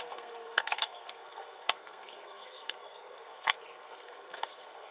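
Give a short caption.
Kitchen utensils clinking and tapping irregularly against dishes and a pan over a steady hiss from the cooking at the stove.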